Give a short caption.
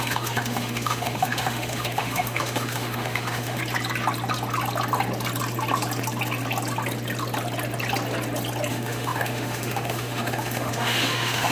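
Water trickling and splashing steadily in a paludarium's water feature, over a low steady hum.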